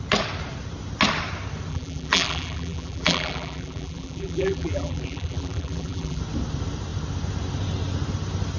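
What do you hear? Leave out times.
Hammer driving felling wedges into the cut of a poplar being felled.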